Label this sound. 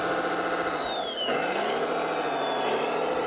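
RC truck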